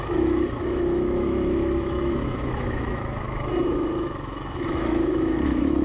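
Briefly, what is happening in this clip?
Four-stroke single-cylinder enduro dirt bike engine under riding load.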